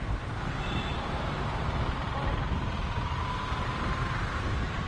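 Steady road and traffic noise heard from a car driving among trucks and cars, with a heavy low rumble. A faint short tone sounds about a second in, and a faint drawn-out tone runs through the middle.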